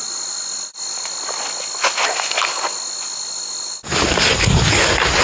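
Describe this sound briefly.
Crickets chirring steadily in a high pitch, with a few faint scuffs of feet on grass.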